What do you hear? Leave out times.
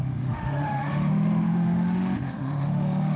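Rally cars driven hard on a loose dirt stage, first a Subaru Impreza. The engines rev up and drop back again and again through gear changes and lifts, with tyre and gravel noise. The sound changes abruptly a couple of times as one car gives way to the next.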